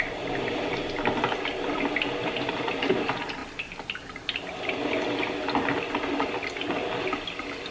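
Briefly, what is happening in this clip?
Drip coffee maker brewing.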